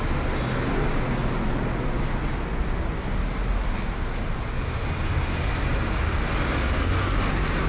walking on the Road, Traffic Sound, Motorcycle Sound, Pedestrians, Binaural recordings, Zoom H4n+ Soundman OKM II
Taipei City, Taiwan, 10 February 2014, 15:10